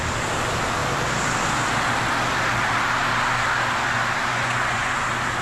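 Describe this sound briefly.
Road traffic on a wet, slushy street.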